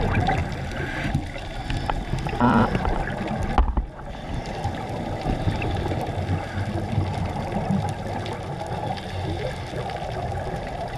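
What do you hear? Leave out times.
Underwater camera sound.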